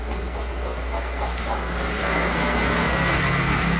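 Workshop car lift's motor running: a steady mechanical whir with a hiss that grows louder over the last two seconds.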